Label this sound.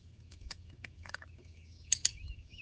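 clicker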